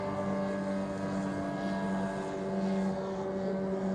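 Outboard motor of a small motorboat running at speed, a steady drone.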